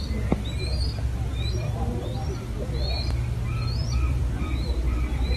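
Amur falcon calling: short, high, rising chirps repeated about twice a second, with fainter lower bird calls joining in the second half, over a steady low rumble.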